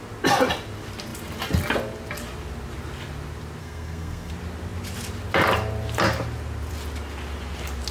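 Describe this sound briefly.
Steel pin clanking against the mini excavator's stick coupler and thumb bracket as it is worked into its bore: about six sharp metallic knocks, some ringing briefly, over a low steady hum.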